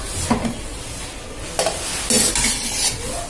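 A spoon stirring and scooping freshly cooked rice in an aluminium pressure cooker, with a few light clinks of the spoon against the pot, the clearest about halfway through and near the end.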